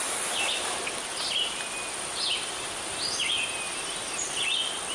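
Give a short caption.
Outdoor wilderness ambience of birds chirping: repeated short calls and quick runs of downward-sliding chirps over a steady high hiss.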